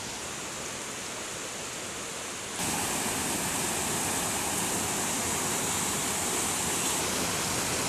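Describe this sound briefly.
Mountain river rushing over rapids between boulders, a steady dense water noise.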